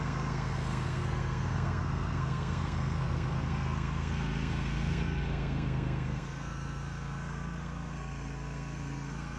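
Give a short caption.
Zero-turn mower engine running steadily as it tows a tine rake over torn-up sod, its pitch wavering a little.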